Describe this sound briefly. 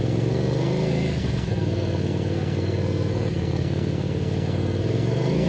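Yamaha MT-07's 689 cc parallel-twin engine running through a Dominator HP3 exhaust with the dB killer removed.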